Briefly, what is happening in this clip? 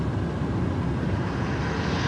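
Car engine and road noise heard from inside the moving car's cabin.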